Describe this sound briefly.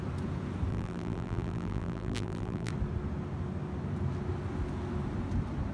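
A vehicle engine running with a low, steady rumble, a few light clicks over it.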